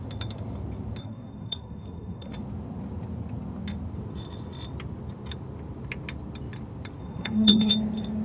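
Scattered light metallic clicks and taps as bolts are threaded by hand through a harmonic balancer puller's flange into the crankshaft damper. A steady low hum comes in about seven and a half seconds in, with a few louder clicks.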